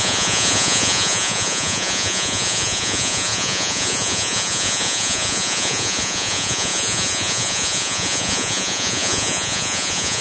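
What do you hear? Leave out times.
Scattered knocks and clicks.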